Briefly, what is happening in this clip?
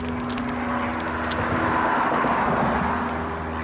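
Steady engine drone holding several pitches.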